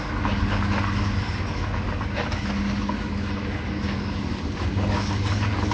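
Sponge scrubbing a small dog's wet, shampooed fur: soft irregular rubbing and squishing, over a low steady hum.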